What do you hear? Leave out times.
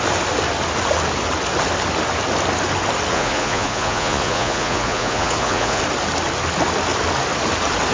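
Flowing stream water: a steady, even rush with no breaks or changes.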